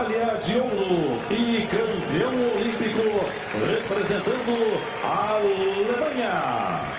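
Speech throughout: a voice talking without pause, with no other distinct sound standing out.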